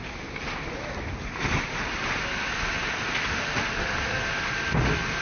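Heavy sacks of palay being handled and set down on a platform scale, with thuds and one sharp knock about five seconds in, over a steady hiss that comes in about one and a half seconds in.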